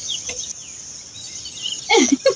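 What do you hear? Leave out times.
Outdoor ambience of birds chirping in short repeated calls over a steady high-pitched insect buzz that pulses at a regular pace.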